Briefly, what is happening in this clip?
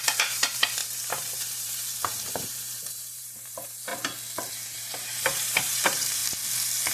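Chopped onion and garlic sizzling in hot oil in a frying pan, with a steady hiss and many sharp crackles and pops. A wooden spatula stirs and scrapes through them.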